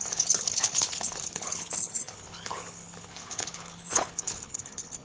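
A dog's booted paws clattering and scuffing on concrete as it runs in and then steps about: quick, irregular clicks, loudest about two seconds in, with another sharp clack about four seconds in.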